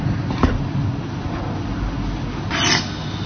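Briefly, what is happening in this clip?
A kitchen knife clicking and scraping on a bamboo cutting board while fresh sausage meat is skinned and chopped.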